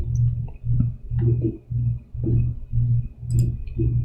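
A few faint computer-mouse clicks over a low hum, close to silence.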